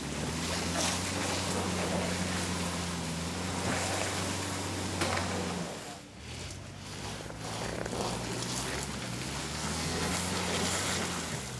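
A 4WD's engine running under load as it crawls through deep mud, with the hiss of the tyres and mud underneath. The revs hold steady, drop away briefly about five and a half seconds in, then pick up again.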